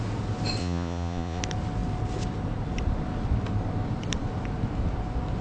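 Steady low rumble of background noise with a faint steady hum and a few scattered light clicks.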